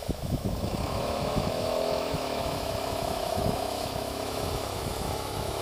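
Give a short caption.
Homemade quad bike's engine running in the distance, a steady hum with a slowly wavering pitch, over low rumbling on the microphone.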